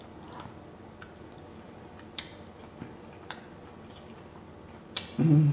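Close-miked chewing of a mouthful of chicken tikka masala and rice: soft wet mouth clicks and smacks, about one a second. A brief low vocal sound comes near the end.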